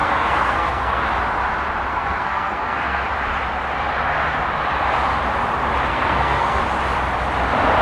Haldon Chalets, Exeter, UK - Haldon road across A380 Telegraph Hill- Devon Wildland
This recording was made using a Zoom H4N. The recorder was positioned on the bridge over the A380 at the top of Telegraph Hill. Vehicles climbing the hill and crossing the road within Haldon Forest can be heard. This recording is part of a series of recordings that will be taken across the landscape, Devon Wildland, to highlight the soundscape that wildlife experience and highlight any potential soundscape barriers that may effect connectivity for wildlife.